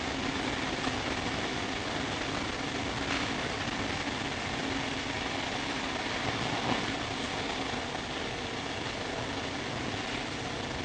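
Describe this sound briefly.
Steady running noise inside the carriage of a Sydney R set double-deck electric suburban train.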